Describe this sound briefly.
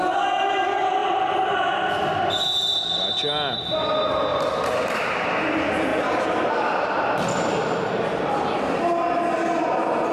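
A futsal ball being kicked and bouncing on the hard floor of a large sports hall, with players' shouts echoing.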